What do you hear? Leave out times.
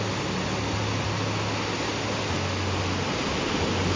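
Sea surf washing over shoreline rocks: a steady hiss of moving water.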